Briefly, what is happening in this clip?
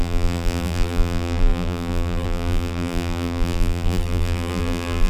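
Loud, steady drone of a KSRTC ordinary bus's diesel engine and road noise, heard from inside the front cabin beside the driver while the bus cruises along a highway.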